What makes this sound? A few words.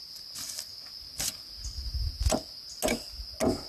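chopping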